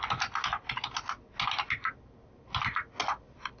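Typing on a computer keyboard: quick runs of keystrokes with short pauses between them, entering a command.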